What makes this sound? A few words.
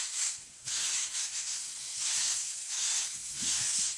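winnowing tray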